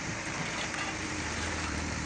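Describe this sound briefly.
Case 770 backhoe loader's diesel engine running steadily as the backhoe arm works, with a droning tone throughout. Scattered crunches and clicks of clods and stones sound as the bucket pushes loose soil back into a trench.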